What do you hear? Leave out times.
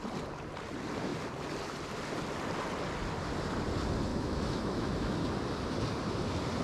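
Ocean surf breaking and washing up a sandy beach, with wind buffeting the microphone.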